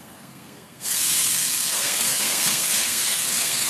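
A loud, steady hiss switches on suddenly about a second in and keeps going, strongest in the high treble.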